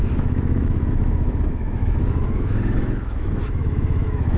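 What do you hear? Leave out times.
Suzuki V-Strom's V-twin engine running steadily as the motorcycle rides along a dirt road.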